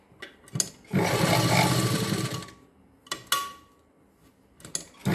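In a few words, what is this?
sewing machine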